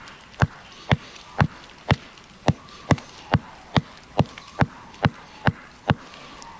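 Wooden stake being driven into forest ground: about fifteen sharp, evenly spaced knocks, roughly two a second, stopping near the end.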